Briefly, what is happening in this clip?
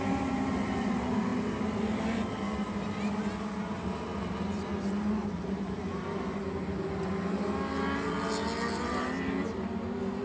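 A pack of 600 micro sprint cars racing on a dirt oval, their 600cc motorcycle engines running hard. Several engine notes overlap and rise and fall in pitch as the cars pass by.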